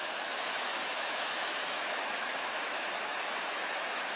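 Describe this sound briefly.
A rocky mountain stream pouring over small cascades and rapids: a steady, unbroken rush of white water.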